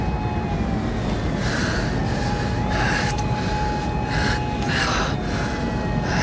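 A person breathing hard in ragged gasps, starting about one and a half seconds in, a breath every half-second to second. Beneath it are a low rumble and a thin steady tone.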